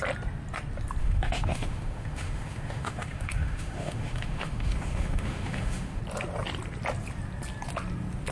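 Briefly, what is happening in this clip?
A rooster crowing faintly a few times over a quiet outdoor background, with scattered sharp clicks and knocks from people moving through mud.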